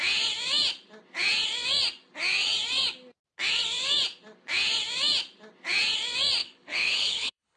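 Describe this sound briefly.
A run of animal calls.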